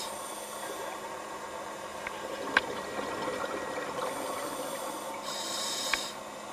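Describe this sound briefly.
Scuba diver breathing through a regulator underwater.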